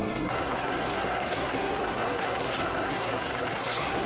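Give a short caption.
Steady road-traffic noise of vehicles.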